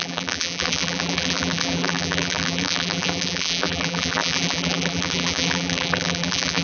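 Wood campfire crackling, with irregular sharp pops several times a second, as it burns on soaking-wet wood.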